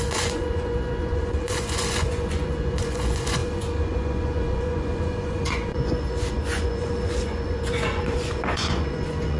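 Stick-welding arc crackling in several short bursts of about half a second each: a small inverter welder laying tack welds on a 4x4 hollow steel tube frame. A steady tone and low hum run beneath.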